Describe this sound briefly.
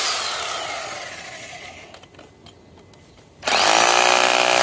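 Glority electric hammer drill with a chisel bit pounding into a concrete fence post footing, breaking it apart. It runs in several long bursts with short pauses, the motor pitch gliding as it starts and stops, and one longer stop before a final burst.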